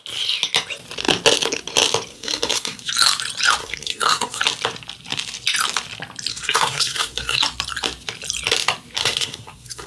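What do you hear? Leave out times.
Close-up crunching and chewing of candied mandarin orange tanghulu: the hard, crispy sugar shell cracking between the teeth in rapid sharp crunches.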